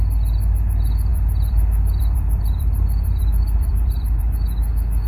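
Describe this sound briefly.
Crickets chirping in a steady, regular pulse, over a constant low rumble.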